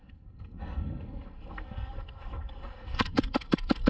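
An airsoft gun firing a rapid string of about nine sharp shots, roughly eight a second, near the end, after a stretch of rustling movement noise.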